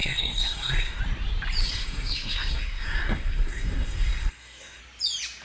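Several birds calling, with repeated short downward-sliding calls, over a low rumble that stops abruptly about three-quarters of the way through; fainter bird calls follow.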